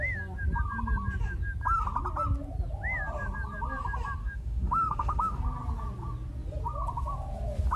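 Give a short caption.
Zebra dove (perkutut) cooing.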